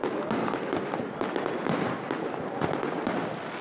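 Aerial fireworks bursting overhead in an irregular string of sharp bangs, about a dozen, some in quick clusters. The loudest comes a little before two seconds in.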